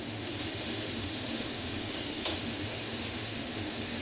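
Thin pork schnitzel cutlets sizzling steadily as they pan-fry in oil, with one sharp click about halfway through.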